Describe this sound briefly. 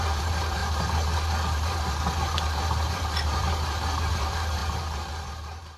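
KitchenAid Artisan stand mixer running with its dough hook, kneading butter-rich brioche dough: a steady motor hum.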